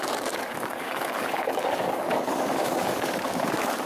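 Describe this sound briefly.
2013 Norco Truax hardtail mountain bike rolling fast downhill over loose gravel and dirt.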